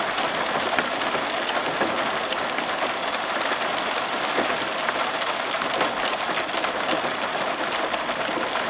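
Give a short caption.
Rain falling on a car roof: a steady, dense patter of countless small drop impacts.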